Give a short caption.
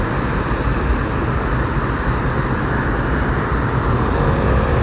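Steady city road traffic: cars and other vehicles running on a multi-lane road.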